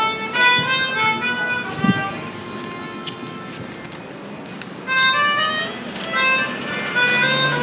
liptovsky mikulas - hypernovaharmonica
hypernova, harmonica, liptovsky mikulas, supermarket, parking
27 August 2010, ~11:00